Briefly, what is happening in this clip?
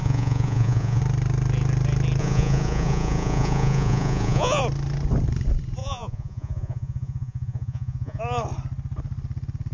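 Four-wheeler (ATV) engine running steadily under load while towing a sled through snow.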